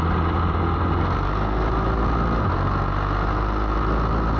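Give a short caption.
A 500 mini sprint car's engine, heard from on board, running at an even pace.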